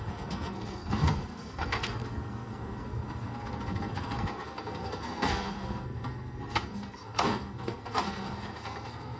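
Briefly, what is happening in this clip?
Autocar ACX natural-gas automated side-loader garbage truck running at the curb while its hydraulic arm grabs, lifts and dumps trash carts. A steady engine hum goes on throughout, broken by several clanks and bangs as carts are shaken and slammed at the hopper.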